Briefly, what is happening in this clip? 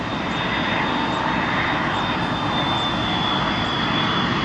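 Steady jet rush of a twin-engine widebody airliner touching down on the runway.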